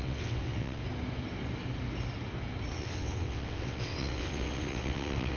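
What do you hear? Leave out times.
GO Transit bilevel passenger coaches rolling past a platform with a steady low rumble.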